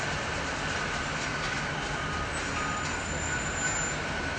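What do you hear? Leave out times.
Steady airport noise of airliner jet engines running at a distance.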